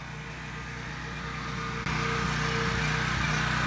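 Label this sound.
generator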